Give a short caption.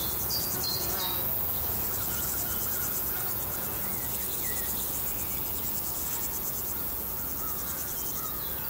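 Rural insect ambience.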